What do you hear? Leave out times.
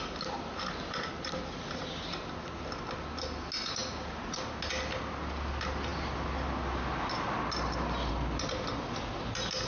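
Socket ratchet clicking in short runs, tightening the cylinder head bolts of a small piston air compressor.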